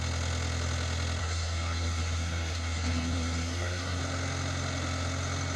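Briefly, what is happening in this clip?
Case 770EX Magnum backhoe loader's diesel engine running steadily while the backhoe arm works in deep mud.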